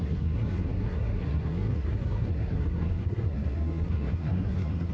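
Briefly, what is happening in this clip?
Ballast hopper wagons rolling past at close range: a steady heavy rumble of steel wheels on the rails.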